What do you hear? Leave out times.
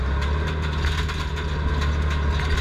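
Heavy machine's diesel engine running steadily, heard from inside its screened cab.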